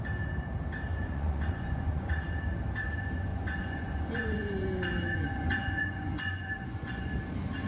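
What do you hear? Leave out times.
Amtrak Northeast Regional train hauled by an electric locomotive passing close by at speed.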